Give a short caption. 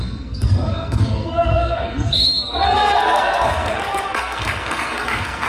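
Basketball game in a sports hall: a basketball bouncing on the hard court floor in runs of dribbles, with players' voices calling out, echoing through the large hall.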